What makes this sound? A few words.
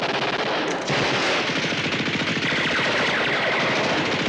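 gunfire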